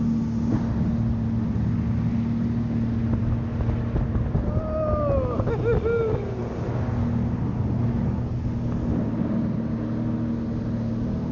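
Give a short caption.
Personal watercraft engine running steadily under way, with wind and water noise.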